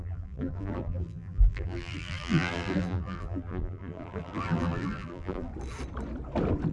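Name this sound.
water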